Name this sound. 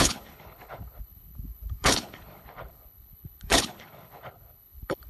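rifle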